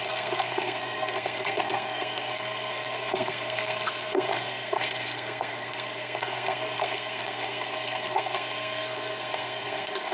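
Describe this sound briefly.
Irregular small clicks, taps and scrapes of screws, a screwdriver and plastic casing parts being handled while a vintage video camera is reassembled, with a few sharper knocks, over a steady faint hum.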